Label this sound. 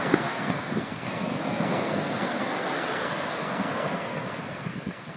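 ocean waves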